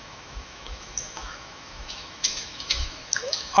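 Computer keyboard being typed on: a short, irregular run of faint key clicks.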